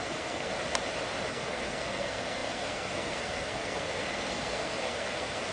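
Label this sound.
ambient noise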